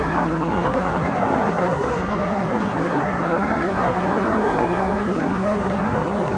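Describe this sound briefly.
Boeing 727 jet airliner climbing out after takeoff: its three low-bypass Pratt & Whitney JT8D turbofans make a loud, steady, rumbling roar.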